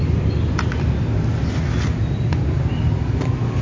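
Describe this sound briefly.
Steady low mechanical rumble, with scattered bird chirps throughout.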